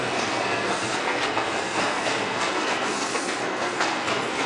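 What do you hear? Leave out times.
New York City subway R142 train pulling out of an underground station: steady wheel-on-rail rumble with repeated clicks from the rail joints as the cars roll past.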